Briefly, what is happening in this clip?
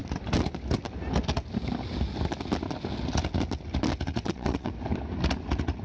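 Large fireworks display going off.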